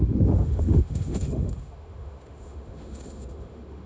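Light metallic jingling and clicking from a red lipless crankbait's treble hooks and rattle as it is handled, mostly in the first two seconds over a low rumble, then quieter.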